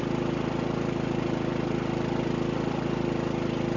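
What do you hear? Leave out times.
Harbor Freight Predator 3500 inverter generator's single-cylinder engine running steadily under a load of about 1,750 watts, a steady even drone.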